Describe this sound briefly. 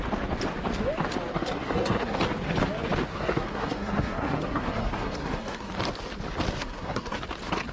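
Many runners' feet patter on a dirt road and trail in a steady, dense stream of footfalls, with indistinct voices from the pack.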